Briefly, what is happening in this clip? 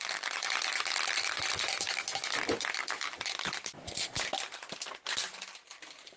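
Aerosol spray paint can shaken hard.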